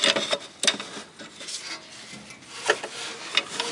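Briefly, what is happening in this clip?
Metal parts clinking, knocking and scraping as a tip turbine fan is worked by hand onto its mount among hoses and clamps, in irregular clusters. A few faint clicks come first.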